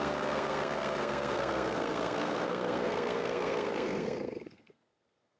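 Paramotor engine running, its pitch sagging slowly, then falling off quickly and cutting out about four and a half seconds in as it runs out of fuel in flight.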